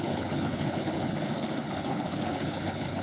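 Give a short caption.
Kubota rice combine harvester running steadily as it works through the standing rice. The engine drone grows gradually louder as the machine comes closer.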